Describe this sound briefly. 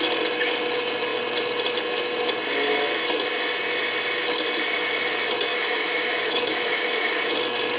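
Drill press running, its number 25 bit drilling tap holes for 10-24 screws into a machined metal part clamped in a vise. A steady motor tone lies under the scraping of the cut.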